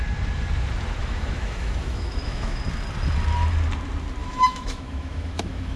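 City street traffic heard from a moving bicycle: a steady low rumble of passing cars and road noise with some wind on the microphone. A short high beep sounds about four seconds in, and there is a single click a second later.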